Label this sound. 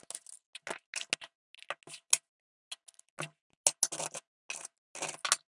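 scratch card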